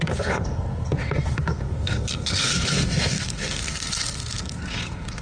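Plastic lid of a pet-food storage bin being worked open with a few sharp plastic clicks, the loudest about one and a half seconds in, then a plastic scoop digging and rattling through dry kibble.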